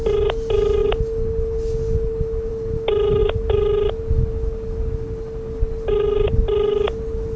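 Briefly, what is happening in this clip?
Telephone ringback tone coming out of a smartphone speaker during a call to the police helpline.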